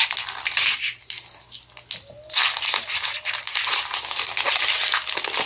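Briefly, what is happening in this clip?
Foil Pokémon booster pack wrapper crinkling in irregular bursts as it is pulled and torn open by hand.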